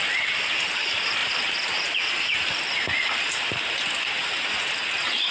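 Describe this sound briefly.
Outdoor ambience of insects and birds: a steady high-pitched insect buzz with many short bird chirps scattered through it.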